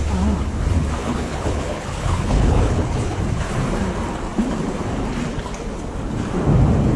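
Sea water surging and sloshing against rock inside a sea cave, a continuous wash of water noise with a deep rumble of the surge near the start and again about six and a half seconds in.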